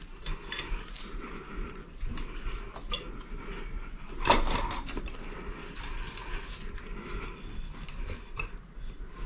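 Small irregular clicks and scrapes of the fan's white neutral wire and the house's white wire being handled and twisted together by hand, with one sharper click about four and a half seconds in.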